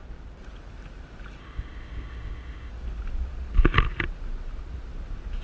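Choppy pond water lapping and splashing against a camera held at the waterline, with a steady low wind rumble on the microphone; a short, louder splashing burst comes about three and a half seconds in.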